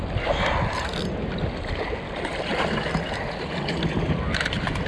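Wind noise on the microphone over the wash of a fast-flowing river at the bank, with a hooked shad splashing at the surface about four and a half seconds in.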